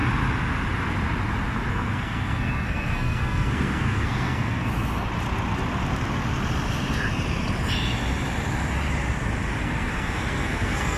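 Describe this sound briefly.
Road traffic.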